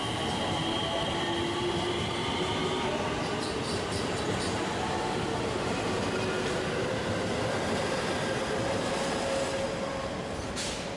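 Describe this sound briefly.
Electric commuter train running past along the platform at close range: a loud, steady running noise with high whining tones that slowly shift in pitch.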